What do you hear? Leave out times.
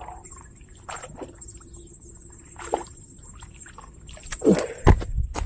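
Steady high-pitched chirring of crickets or other insects.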